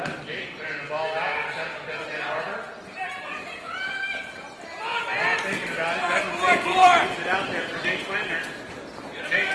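People's voices talking and calling out with no clear words, loudest about six and a half seconds in, over polo ponies galloping on the arena dirt.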